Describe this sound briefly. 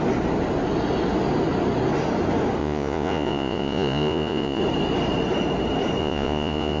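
New York City Subway F train pulling into a station and slowing to a stop: a steady rumble of wheels on rail that slowly fades.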